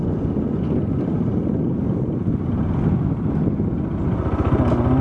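Motorcycle engine running as the bike rides along, with some wind on the microphone; near the end the engine settles into a steadier, more even note.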